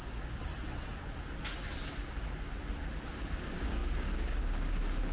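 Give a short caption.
Street traffic: motor vehicles running by with a steady low rumble that swells as a vehicle passes close in the latter part.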